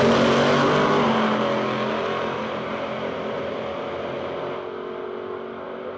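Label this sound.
drag racing car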